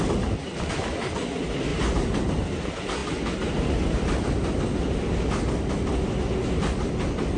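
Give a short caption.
A 7 line subway train of R188 cars pulling into an elevated station and passing close by. Its wheels clatter over the rail joints above a heavy, steady rumble.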